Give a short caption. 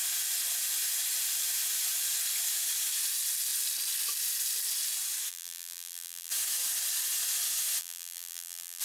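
A thin stream of tap water running from a bathroom faucet into a ceramic sink basin, a steady hiss.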